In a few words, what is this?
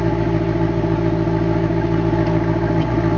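car engine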